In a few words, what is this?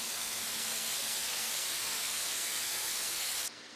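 TV static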